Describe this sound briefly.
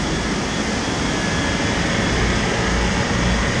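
Steady, loud running noise of an outdoor refrigeration plant: a rack of refrigeration compressors and a large electric pump motor running together, with a steady hum under the noise.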